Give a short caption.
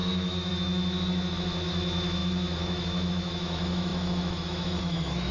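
A drone's electric motors and propellers running with a steady whine, heard close up from the camera on board.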